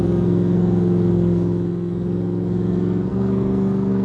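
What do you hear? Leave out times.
Ram 1500 TRX's supercharged 6.2-litre V8 driving hard off-road, its pitch rising and falling with the revs.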